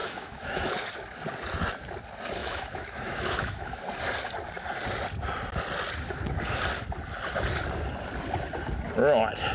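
Legs wading through shin-deep water over a weedy flat: a swish and slosh with each stride, coming in even surges, with wind rumbling on the microphone.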